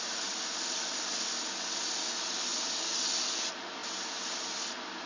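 Airbrush hissing as air and primer are pulled through it, over the steady running of the spray booth's extractor fan. The hiss cuts off a little before four seconds in, comes back for about a second, then sounds in short bursts as the trigger is worked.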